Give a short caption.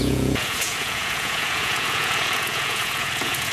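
Whole marinated chickens deep-frying in hot oil in a large iron kadai: a steady, even sizzle.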